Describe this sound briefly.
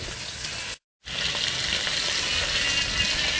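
Whole fish frying in hot oil in a wok, a steady sizzle.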